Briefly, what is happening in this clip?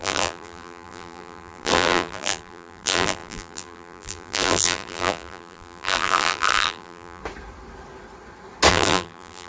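Old computer parts, plastic storage tubs and circuit boards, handled and set down on a wooden workbench.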